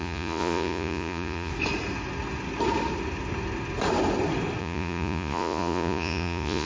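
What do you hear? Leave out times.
Badminton rackets striking a shuttlecock in a rally.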